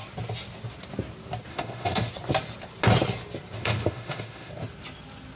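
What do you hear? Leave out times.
A thin galvanized sheet-metal cover plate being handled and fitted onto the steel chassis of a homemade battery charger: scattered clanks, taps and scrapes of sheet metal, with two sharper knocks near the two-thirds mark.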